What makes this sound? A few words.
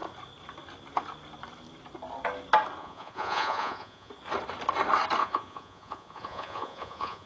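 pouring water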